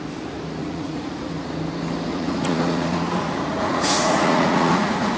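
Street traffic noise: a vehicle engine running steadily and growing louder, with a short burst of hiss about four seconds in.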